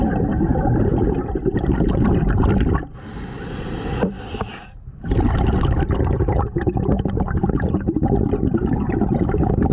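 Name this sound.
water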